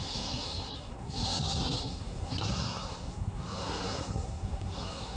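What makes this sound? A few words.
breathing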